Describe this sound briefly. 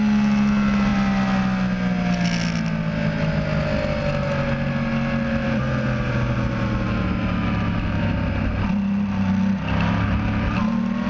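Sport motorcycle engine heard from the bike's own onboard camera, its pitch rising under throttle and falling off into the bends in two long sweeps.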